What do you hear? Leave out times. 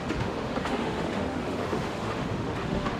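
Rough sea surf breaking and washing over reef rocks: a steady, full rush. It is dotted with scattered light clicks and knocks from footsteps and carried gear on the rock.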